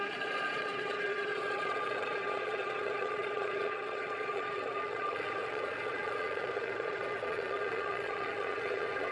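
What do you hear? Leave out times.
Oil-mill machinery running steadily in a kapok seed oil press works: a loud, even whine made of several held tones over a constant hiss.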